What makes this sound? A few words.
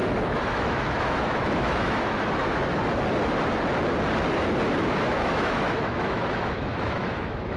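wind noise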